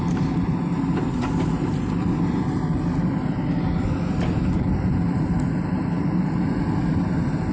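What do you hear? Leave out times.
JCB 3DX backhoe loader's diesel engine running steadily while the backhoe arm works the earth.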